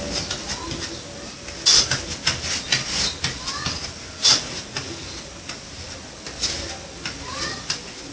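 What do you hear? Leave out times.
Paintbrush tapping and scraping against the inside wall of a cardboard drum while spreading glue: a run of light irregular ticks.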